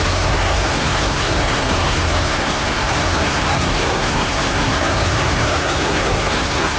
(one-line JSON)
{"title": "Beitou, Taipei - The sound of water", "date": "2012-07-01 18:44:00", "latitude": "25.13", "longitude": "121.47", "altitude": "14", "timezone": "Asia/Taipei"}